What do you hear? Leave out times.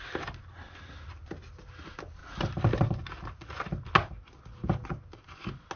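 Plastic knocks and clicks of a chainsaw's cover being handled and taken off to get at the air filter.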